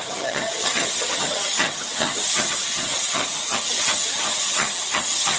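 Two steam locomotives double-heading a train, working under steam: a steady loud hiss of escaping steam with uneven exhaust chuffs, two or three a second.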